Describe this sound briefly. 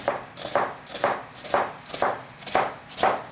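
Chinese cleaver dicing half an onion on a plastic cutting board.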